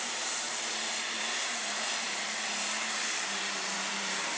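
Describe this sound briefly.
Turbocharged diesel engine of an Allis-Chalmers light pro stock pulling tractor running flat out under load as it drags the sled, with a strong high hiss over the engine note. The engine pitch sags slowly.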